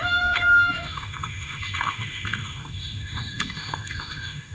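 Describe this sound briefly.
A rooster crows.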